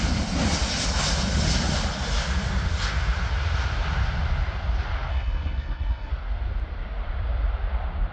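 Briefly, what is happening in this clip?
Jet engines of a KLM Airbus A330 at takeoff thrust during its takeoff roll.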